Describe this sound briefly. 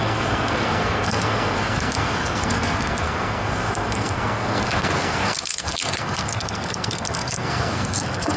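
Spruce kindling crackling and popping as a small fire catches inside a wood stove made from a .50-cal ammo can, over a steady background noise.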